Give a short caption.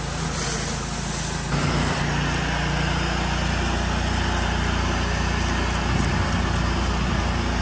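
An engine running steadily under a dense hiss.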